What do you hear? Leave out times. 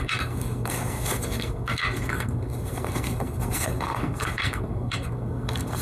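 Paper banknotes rustling and crinkling as a stack of bills is thumbed through and laid down, in short, irregular rustles with a few sharper ones.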